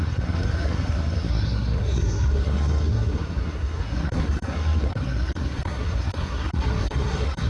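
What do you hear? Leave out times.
Steady low rumble of outdoor road traffic noise.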